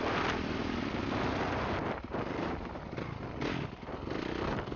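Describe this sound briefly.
Dirt bike engines revving and easing off as they climb the trail, the pitch rising and falling, heard from a helmet-mounted camera over a steady low rumble.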